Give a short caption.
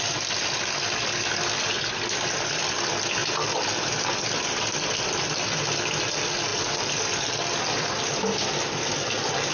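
AQUA AQW-GS70H top-loading washing machine filling its tub with water: a steady rush of inflowing water.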